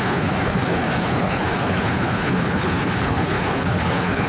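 Steady low hum of a stationary JR Kyushu 787 series electric train standing at the platform, its onboard equipment running.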